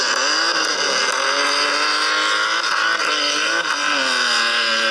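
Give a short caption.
Engines of several old race cars at full throttle on a dirt track, pitch rising and falling as they accelerate, back off and pass.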